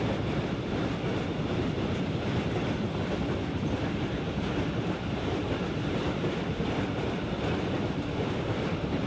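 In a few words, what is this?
freight train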